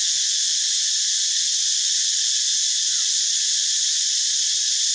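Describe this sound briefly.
Steady, high-pitched drone of an insect chorus, an even hiss that does not change.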